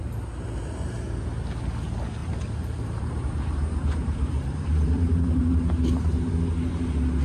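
A motor vehicle's engine running steadily, growing louder, with a steady low hum setting in about five seconds in.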